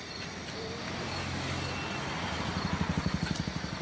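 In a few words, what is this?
radio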